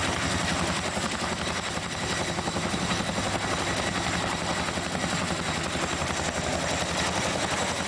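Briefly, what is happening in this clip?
Boeing CH-47 Chinook tandem-rotor helicopter flying low and close, its twin rotors making a rapid, continuous chop over a steady high turbine whine. The sound holds at about the same loudness throughout.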